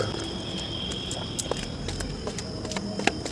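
Footsteps going down concrete stairs: sharp taps, a few a second, beginning about a second in and coming faster.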